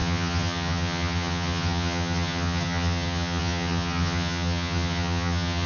улица Правды, Витебск, Беларусь - field recording
the rain is almost over - zoom - H1
Витебская область, Беларусь, 17 August 2021